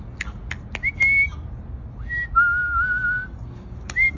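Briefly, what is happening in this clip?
A person whistling to call a dog.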